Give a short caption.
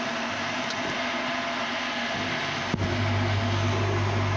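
Steady, loud workshop machinery noise.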